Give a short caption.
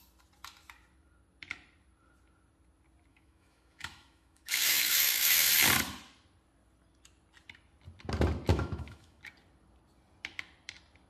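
Hand tools clicking and knocking against an automotive A/C compressor on a concrete floor.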